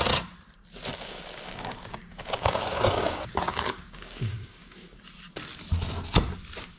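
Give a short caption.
Cardboard and sticky duct tape crinkling and tearing as they are handled and pulled free.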